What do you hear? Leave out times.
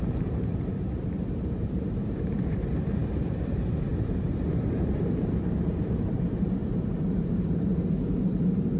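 Automatic car wash machinery heard from inside the car.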